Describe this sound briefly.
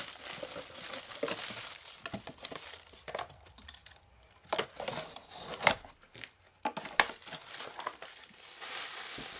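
Plastic packaging crinkling and rustling in bouts, with a few sharp clicks and knocks as a small plastic desk fan, its box and cable are handled and moved away.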